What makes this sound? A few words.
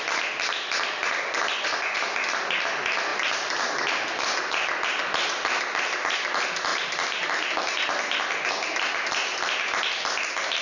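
applause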